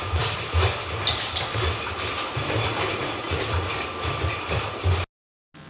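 ANYmal C quadruped robot walking, its feet thudding on the floor in an uneven run of dull footfalls, roughly three a second. The footfalls cut off abruptly a little after five seconds in.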